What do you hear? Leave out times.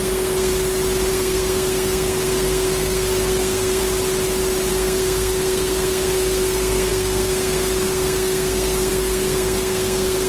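A single steady, unchanging tone with a fainter lower tone beneath it, over a constant hiss.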